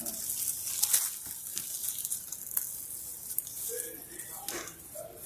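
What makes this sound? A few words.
leaves rustling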